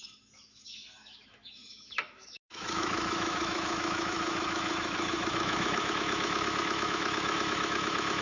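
Mitsubishi Triton's 4D56 four-cylinder turbo-diesel idling steadily, starting about two and a half seconds in after faint handling clicks. The timing belt tensioner has just been replaced, and the earlier rough growling noise is gone.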